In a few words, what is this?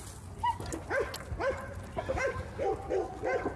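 dog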